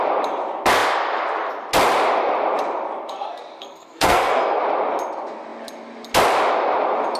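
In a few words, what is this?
pistol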